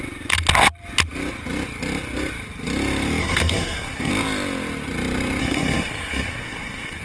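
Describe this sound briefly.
1985 Honda XR600R's single-cylinder four-stroke engine running under way, its note rising and falling with the throttle.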